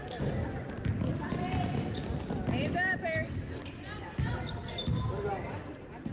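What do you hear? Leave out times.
A basketball game on a gym's hardwood court: the ball bouncing in repeated sharp knocks, with players' and spectators' voices talking indistinctly in the echoing hall.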